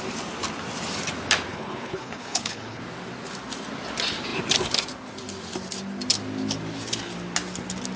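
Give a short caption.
Scattered, irregular light clicks and taps over steady background noise.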